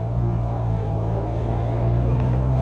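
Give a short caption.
Motorcycle engine running at low speed through a left turn.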